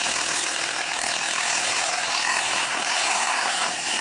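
Several demolition derby cars' engines running hard at once, a loud, steady mechanical din.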